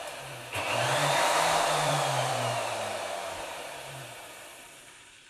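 Bosch GOF 1600 (MRC23EVS) router motor switched on through a homemade external switch: it starts abruptly about half a second in with a rising whine, then coasts down and fades out near the end. A fainter earlier run is already winding down before it starts.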